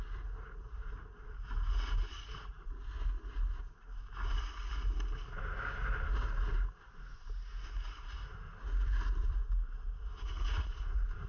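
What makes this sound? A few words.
skis on snow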